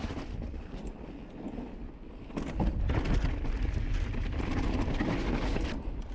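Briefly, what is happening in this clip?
Mountain bike ridden over rock slab and gravel trail: tyres rolling and the bike rattling and clattering over bumps, with wind buffeting the camera microphone.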